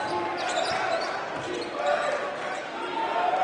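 Basketball game sound in a gym: a ball being dribbled on the hardwood court among the voices of the crowd and players.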